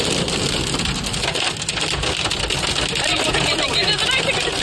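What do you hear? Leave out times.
Hail and heavy rain drumming on a car's roof and windscreen, heard from inside the car as a dense, continuous clatter of small impacts. Voices call out now and then over it.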